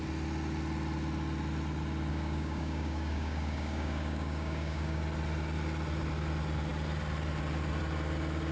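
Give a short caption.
1997 Massey Ferguson 362 tractor's four-cylinder diesel engine running at a steady speed as the tractor drives.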